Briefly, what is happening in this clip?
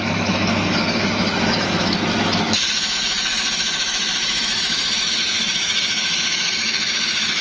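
Motor-driven spinning disc grinding the edge of a steel sickle blade: a steady harsh grinding noise over a low motor hum. The sound changes abruptly several times as the blade is worked.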